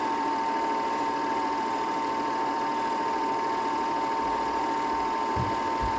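A small machine running with an even whir and a steady high-pitched tone, with no recorded sound from the scene: the soundtrack of a silent 8mm home-movie transfer.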